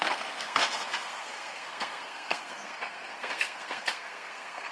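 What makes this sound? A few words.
train wheels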